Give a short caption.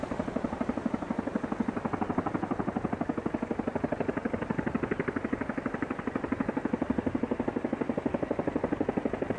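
Boeing CH-47 Chinook tandem-rotor helicopter flying low toward the listener, its rotors beating in a rapid, steady chop that grows gradually louder as it nears.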